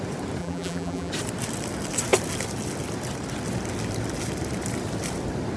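Small plastic bag crinkling in the hand in scattered faint crackles, over steady low background noise, with one brief sharp sound that drops quickly in pitch a little over two seconds in.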